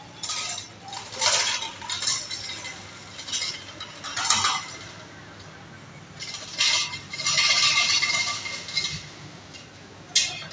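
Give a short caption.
Stainless steel spice grinder handled by hand while the motor is off: scattered metal clinks, knocks and scrapes as the canister is opened and tipped to empty the ground gram flour into a plate.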